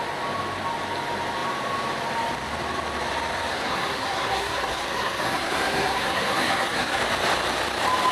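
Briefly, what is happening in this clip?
Two-tone fire engine sirens alternating between a high and a low note while a column of fire trucks drives past with their diesel engines running.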